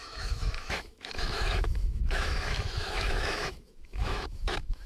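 Hand-cranked ice auger cutting into lake ice: a steady grinding scrape from the blades as it turns, broken by short pauses about a second in and again near the end.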